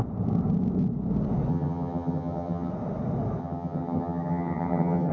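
Demolition charges felling a tall industrial smokestack: a sharp blast at the start and a smaller crack just after, then a steady low rumble lasting several seconds, and another sharp blast near the end.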